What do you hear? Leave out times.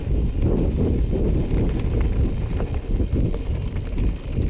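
Mountain bike rolling down a rough trail: a steady rumble of tyres on the ground with many small knocks and rattles from the bike.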